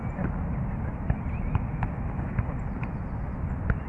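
Footballs being struck during a passing and heading drill: about seven sharp, irregular thuds of ball on foot and head over a steady background hiss.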